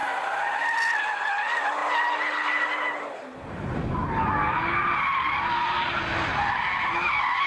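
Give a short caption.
Porsche Boxster S 3.2 flat-six being driven hard on a race track, its tyres squealing and wavering in pitch through the corners over the engine note.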